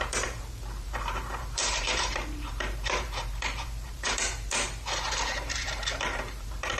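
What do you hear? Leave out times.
Magnetic rods snapping onto steel balls and clacking against each other: irregular sharp metallic clicks as a frame is assembled by hand.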